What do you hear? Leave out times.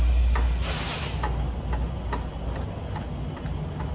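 Auto-shop background: a low, steady machine rumble with several short bursts of air hiss.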